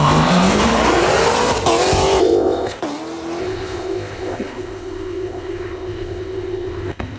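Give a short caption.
Race car accelerating hard on a drag strip.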